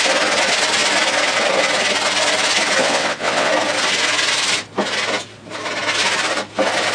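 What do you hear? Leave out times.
Hand sanding of body filler on a steel car door with a long sanding block.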